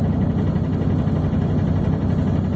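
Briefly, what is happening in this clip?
Vehicle engine idling, heard from inside the cabin as a steady low hum.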